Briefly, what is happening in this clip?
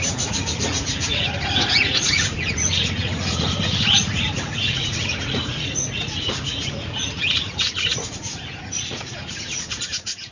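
Bird chicks chirping: many rapid, high-pitched peeps overlapping almost without pause.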